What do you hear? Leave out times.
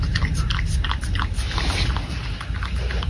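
A cat licking a paste of medicine mixed with lickable treat from a small dish.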